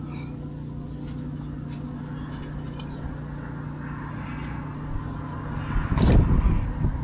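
A steady low mechanical hum, joined from about five seconds in by wind gusting and rumbling on the microphone, with one sharp click about six seconds in.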